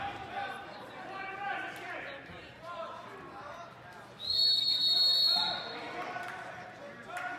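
A single shrill referee's whistle blast lasting about a second, a little past halfway, the loudest sound, over spectators' voices calling out in a large gym.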